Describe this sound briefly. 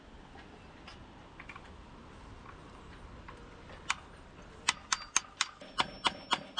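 Hammer striking a seized clevis pin in the forestay fitting at the masthead.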